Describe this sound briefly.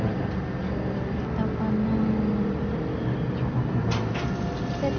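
Steady low hum of indoor background noise with indistinct voices murmuring under it.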